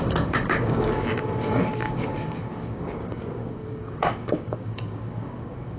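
Light clicks and knocks of small plastic paint jars and lids being handled as a pot of black fabric paint is fetched, opened and set down, with two sharper clicks about four seconds in.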